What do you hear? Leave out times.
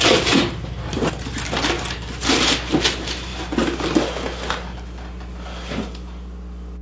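Paper rustling and crinkling in a run of irregular bursts.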